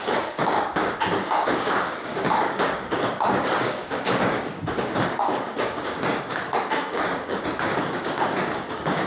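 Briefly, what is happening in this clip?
Table tennis multi-ball feeding. Celluloid-type ping-pong balls are struck in quick succession with a light, hard feeding racket, each one clicking off the blade and bouncing on the table.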